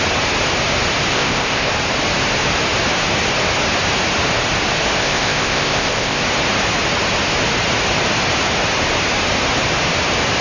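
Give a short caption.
Rocket engine static test firing: a loud, steady rushing noise of the exhaust plume.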